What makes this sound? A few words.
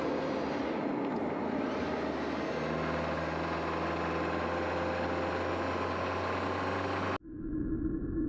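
car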